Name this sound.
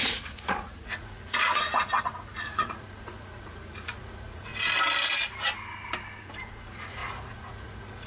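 rubber mallet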